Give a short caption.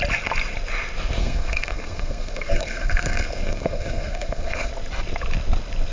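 Shallow sea water surging and churning under breaking waves, heard underwater: a muffled low rumble with scattered sharp clicks and crackles and swells of bubbly hiss.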